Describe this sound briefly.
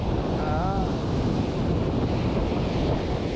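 Sea surf breaking and washing up a sandy beach, with wind buffeting the microphone.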